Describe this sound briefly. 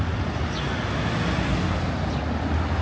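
Road traffic on a wet street.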